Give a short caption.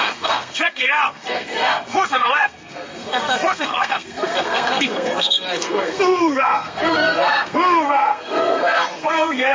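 A crowd of marchers shouting a chant together in rhythm.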